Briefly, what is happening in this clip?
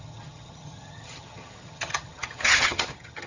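Computer's optical disc drive spinning up a just-inserted Windows 8 install disc: a low hum that swells as the disc gets up to speed.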